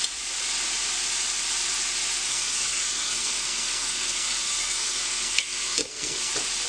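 Chicken pieces in chilli masala sizzling steadily in a cast-iron skillet, with a few sharp knocks of a wooden spoon against the pan in the second half.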